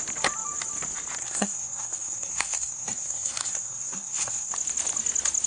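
A steady high-pitched insect drone, with scattered sharp snaps and crackles of twigs and dry leaves from movement through dry scrub.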